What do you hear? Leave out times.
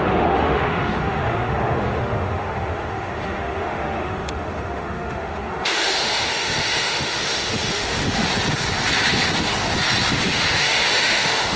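Bombardier Global Express business jet's two Rolls-Royce BR710 turbofans at takeoff power as it rolls and climbs away.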